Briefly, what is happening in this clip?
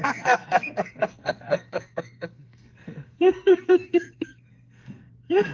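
A person laughing in three bouts of quick, breathy giggles.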